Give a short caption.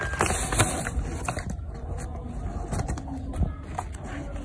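A non-woven shopping bag and the product packaging being handled: rustling and shuffling with scattered taps and knocks.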